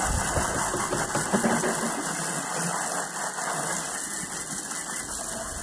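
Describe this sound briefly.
Water from a pistol-grip garden hose nozzle spraying steadily onto a Jeep's engine bay, splashing over the engine, hoses and plastic covers as engine degreaser is rinsed off.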